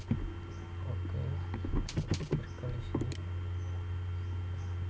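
Steady electrical hum from the recording setup, with sharp clicks of computer keys and mouse buttons: one just after the start, a quick run of them about two seconds in, and a couple more a little after three seconds.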